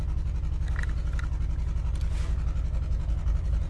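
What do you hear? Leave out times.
A steady low hum from an unseen machine underlies the whole clip. Over it come scattered short clicks and scrapes of a pipe wrench working on a brass diverter body as CPVC threaded adapters are tightened into its ports.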